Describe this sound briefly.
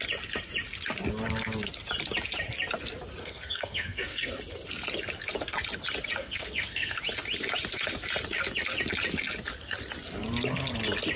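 A farm animal calling repeatedly.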